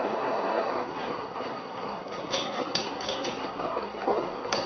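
Propane torch burning with a steady hiss that drops in level about a second in. Several sharp metallic clicks and a dull knock follow as the torch and steel tubing are handled.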